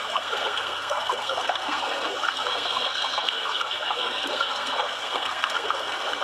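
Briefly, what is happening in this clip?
A river flowing: a steady, unbroken rush of moving water.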